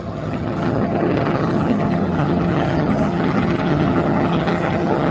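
Fighter jet's engines growing louder over the first second or so, then a steady loud rumbling roar as the jet flies overhead.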